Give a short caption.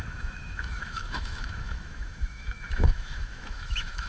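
Rubbing and handling noise on a chest-mounted GoPro housing as the angler works a spinning rod, over a steady low rumble.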